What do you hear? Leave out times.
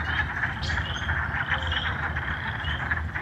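A dense chorus of frogs calling from a pond. It is a continuous mass of chirping.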